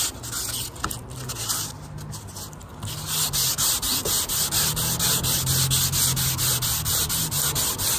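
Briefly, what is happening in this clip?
Hand wet-sanding with 400-grit paper on a sanding block over a primed car roof, with steady back-and-forth rubbing and water running from a garden hose. This is block-sanding the primer flat.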